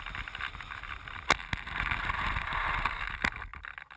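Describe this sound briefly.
Airflow rushing over a wing-mounted action camera as a Skywalker foam RC plane comes in to land on pavement.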